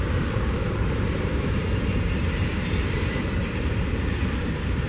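Freight train cars rolling past, a steady noise of steel wheels on rail.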